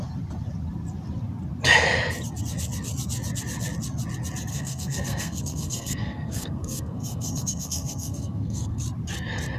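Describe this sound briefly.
Fingers rubbing caked soil off a small, heavily worn one-centavo monograma coin to clean it: many short, scratchy strokes over a low steady background.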